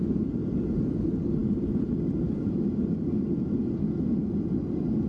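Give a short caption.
Cabin noise inside a Boeing 737-800 rolling out on the runway after touchdown: a loud, steady rumble of its CFM56 engines and the wheels as the jet slows.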